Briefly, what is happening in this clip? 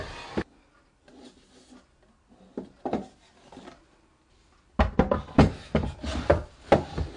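A wooden storage bin being pulled out of a low solid-wood four-drawer cabinet and handled, with repeated clacks and knocks of wood on wood.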